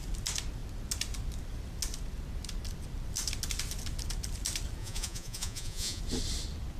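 Computer keyboard typing: faint, irregular keystrokes as a name is typed in.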